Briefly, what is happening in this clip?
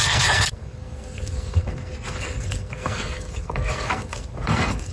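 Sanding by hand.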